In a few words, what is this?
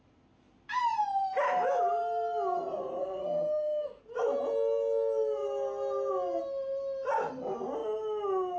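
dog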